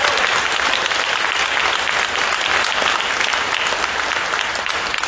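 Audience applauding: dense clapping that dies down near the end.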